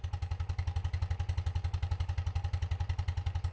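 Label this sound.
motorcycle engine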